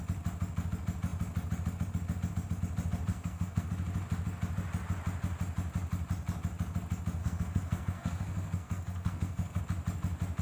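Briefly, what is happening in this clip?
Kawasaki KLX single-cylinder four-stroke engine running on its freshly cleaned and adjusted carburettor.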